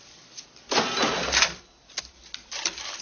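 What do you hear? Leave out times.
Loose coins jingling and clinking on a shop counter as a 50-cent payment for a soda is handed over. They come in a few separate bursts.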